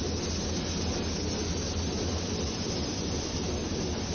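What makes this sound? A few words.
background noise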